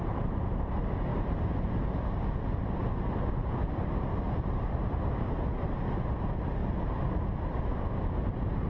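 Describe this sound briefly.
Wind rushing over the camera microphone on a moving Honda CBR600RR, with the sport bike's inline-four engine faintly under it, rising in pitch a few times as it pulls.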